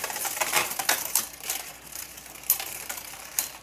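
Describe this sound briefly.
Two Beyblade Burst spinning tops, Wonder Valtryek and Brutal Luinor, spinning in a plastic stadium and knocking against each other.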